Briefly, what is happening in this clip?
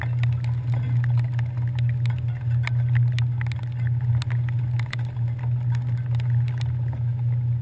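Steady low drone of a passenger ferry's engines, carried through the deck, with irregular light ticks.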